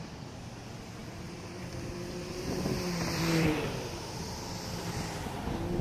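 A car drives past on the street, growing louder to a peak just past the middle, its engine tone dropping in pitch as it goes by. Another vehicle approaches near the end.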